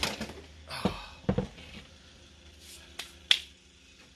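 Handling noise of a heavy Husqvarna 2100 chainsaw being carried and set down on a workbench: a scattered series of sharp knocks and clicks, the loudest about a third of half a second in and again about one and a half seconds in.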